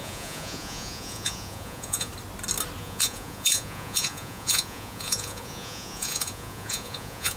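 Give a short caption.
Light metallic clicks and clinks of small parts being handled as a screw and a coil spring are taken out of a rusty iron burner with a brass valve block.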